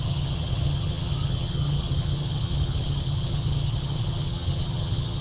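Steady insect chorus, a continuous high buzzing trill, over a low steady hum.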